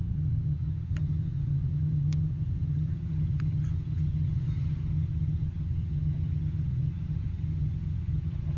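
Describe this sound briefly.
1948 Chrysler Town & Country's straight-eight engine idling steadily at an even pitch, heard from inside the cabin. A few faint clicks come and go over it.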